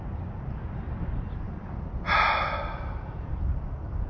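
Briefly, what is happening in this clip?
Wind rumbling on the microphone.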